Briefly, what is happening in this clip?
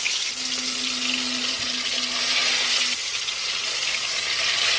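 Marinated fish pieces sizzling in hot oil in a kadhai, the hiss starting abruptly as they go into the oil.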